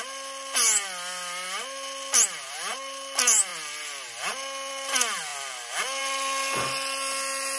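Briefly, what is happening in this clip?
Handheld rotary tool with a small countersink bit cutting into a wooden fingerboard deck: a steady motor whine that keeps sagging in pitch and recovering as the bit is pressed into the wood, with loud high screeches again and again. The loud screech is the sign of pressing too hard.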